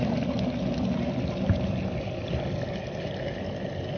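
Freshly boiled water bubbling softly in an open Kenstar 1.6-litre stainless steel electric kettle just after its auto cut-off has switched it off, with one light tick about one and a half seconds in.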